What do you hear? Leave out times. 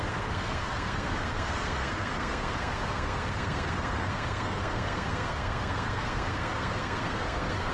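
Steady rush of a flowing creek, with a steady low rumble beneath it.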